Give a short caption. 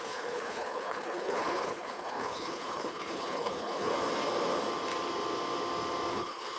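Handheld propane torch lit with a click and blowing a steady hissing flame into a pile of coke and cardboard, lighting a coal forge fire.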